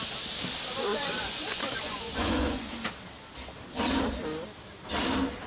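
Steady hiss for about two seconds, then three loud, heavy breaths from a man close to the microphone, roughly one every second and a half.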